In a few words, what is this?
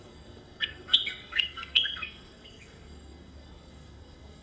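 songbird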